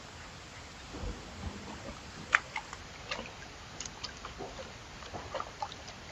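Small puppy moving about in a ceramic bathroom sink: scattered light clicks and taps of its claws on the basin over a steady hiss, with a low thump about a second in.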